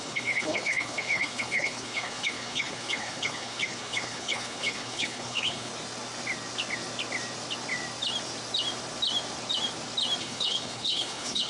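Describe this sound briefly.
A songbird singing.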